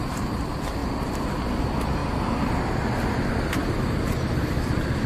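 Steady outdoor background noise: a low rumble under an even hiss, with a few faint ticks.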